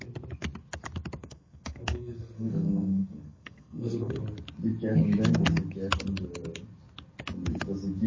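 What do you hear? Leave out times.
Typing on a computer keyboard, with keystrokes in quick runs.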